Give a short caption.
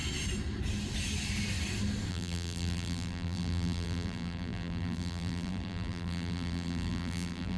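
Loaded ethanol tank cars of a freight train rolling past close by: a steady rumble of steel wheels on rail with occasional sharp clicks.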